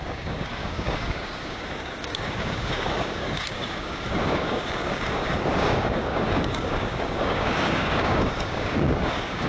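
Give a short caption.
Wind buffeting the microphone of a camera on a moving bicycle, with the knobbly tyres rolling and crunching over shingle and shells, giving many short irregular knocks.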